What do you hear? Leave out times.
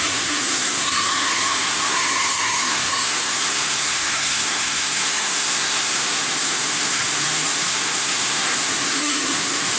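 Water bottling line machinery running: a steady mechanical hum with one constant low tone under an even high hiss.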